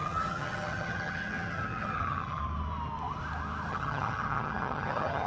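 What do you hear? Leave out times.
Fire engine siren going by.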